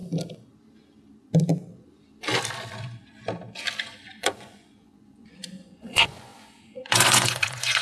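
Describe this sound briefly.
Small magnetic balls clicking and clacking together in scattered, irregular snaps.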